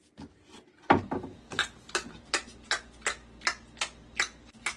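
Finger snapping in a steady rhythm, sharp snaps about two and a half a second, starting about a second in.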